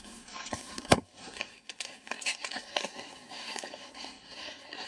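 Plastic bubble wrap being unwrapped by hand from a small bottle: irregular crinkling and crackling, with a sharper knock about half a second in.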